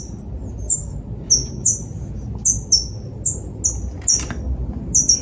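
Hummingbird giving a run of short, sharp, high-pitched chip notes, each falling in pitch, about two a second, while it chases off another bird.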